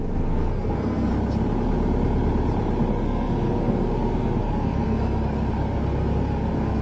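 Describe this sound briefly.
Hino Liesse II (SDG-XZB50M) minibus's diesel engine and five-speed automatic running under way, a steady engine hum.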